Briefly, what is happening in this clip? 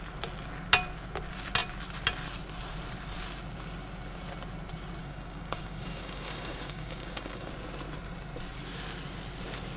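Beaten eggs sizzling in an oiled nonstick frying pan while they are folded and rolled into a Japanese rolled omelette (tamagoyaki) with a spatula.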